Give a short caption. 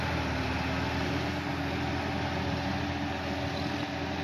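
Diesel tractor engine running steadily under load as its rear rotary tiller churns through flooded mud.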